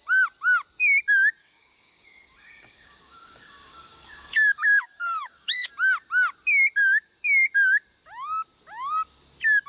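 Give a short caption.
Laughingthrush singing loud, clear whistled notes, each one sliding up and down, delivered in bouts of several with short pauses between.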